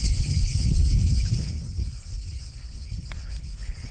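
A steady, high-pitched chorus of insects, crickets or cicadas, over an uneven low rumble that is strongest in the first two seconds and then fades.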